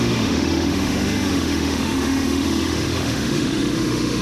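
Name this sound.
dirt bike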